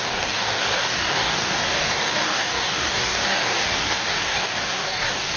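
Hail mixed with heavy rain pelting a wooden deck and fence, a steady, dense noise of countless small hits.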